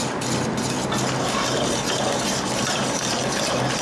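Wire whisk beating wheat-flour cake batter in a stainless steel bowl: a steady, rapid scraping and clicking of the wires against the metal.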